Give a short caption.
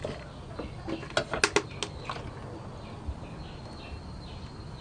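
Scattered clinks and knocks of an aluminium pot.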